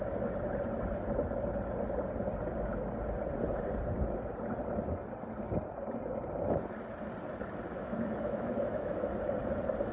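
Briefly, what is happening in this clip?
Steady low hum of running machinery.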